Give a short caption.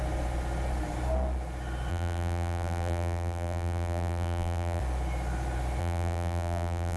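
A vehicle engine running steadily with a deep, even hum and no change in speed, with a few brief squeaks.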